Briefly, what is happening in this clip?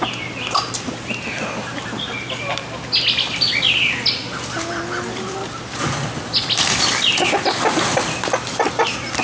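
Backyard chickens clucking and a turkey calling: scattered short clucks and higher calls.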